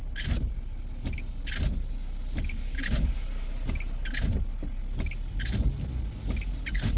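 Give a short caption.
Inside a car driving slowly on a wet, flooded road: a steady low rumble of engine and tyres on wet pavement, with rain hitting the windshield and roof in sharp, irregular ticks.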